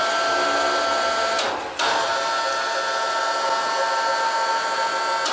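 Sawmill machinery running with a steady whine, broken briefly about two seconds in and again near the end.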